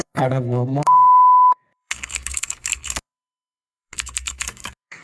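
A man talking is cut off about half a second in by a loud, steady, high beep lasting well under a second: an edited-in censor bleep. Then come two short stretches of rapid clicking like keyboard typing, separated by dead silence, and faint room tone near the end.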